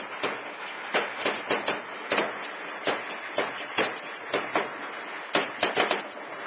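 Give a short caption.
Fireworks going off at close range.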